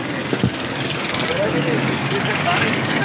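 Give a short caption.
Busy bus-stand street noise: a steady hubbub of background voices and vehicle engines.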